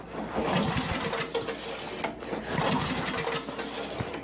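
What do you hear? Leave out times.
Briggs & Stratton 8 HP I/C single-cylinder engine being pull-started with the choke on.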